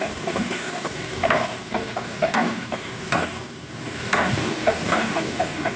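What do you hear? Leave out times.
Food sizzling in a pan while it is stirred, with a utensil scraping and clacking against the pan many times in quick, irregular strokes.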